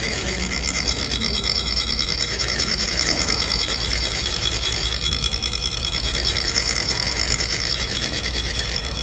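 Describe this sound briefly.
Several metal chak-pur funnels being rasped with metal rods to trickle coloured sand onto a Tibetan sand mandala: a steady, high-pitched scratchy grating with a ringing edge.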